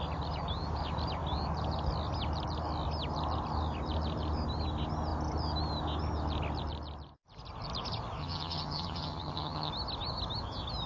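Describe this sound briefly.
Many small birds chirping and twittering at once in a dense, continuous chorus.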